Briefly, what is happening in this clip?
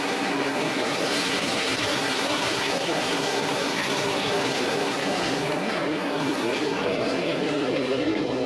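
Prinoth M450s-1600 forestry mulcher on a compact track loader running hard, a steady high whine over the machine's drone. Several times it breaks into louder, rougher grinding as the head chews into brush.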